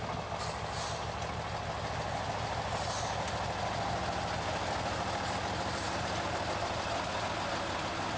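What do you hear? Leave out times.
Heavy old off-road truck's engine running hard under load on a steep muddy climb.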